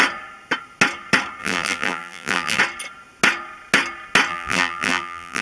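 Hammer driving a lever pin home into a Massey Ferguson 165 two-stage clutch pressure plate: a steady run of sharp metal-on-metal strikes, about three a second, each ringing briefly.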